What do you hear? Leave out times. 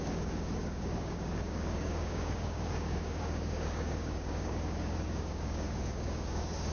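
River tour motor ship's diesel engine running steadily with a low hum, water rushing along the hull and wind buffeting the microphone.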